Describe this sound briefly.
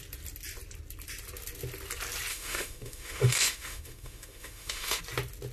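Crunchy slime with beads being stretched, pulled and squeezed by hand, giving clusters of crackles and pops. The crackling comes in three spells.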